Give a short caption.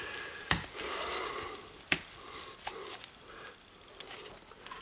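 Gloved fingers picking and tearing the foil seal out of the neck of a plastic fluid bottle: faint crinkling and tearing with scattered small clicks.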